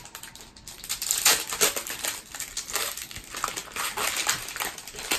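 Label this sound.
card pack wrapper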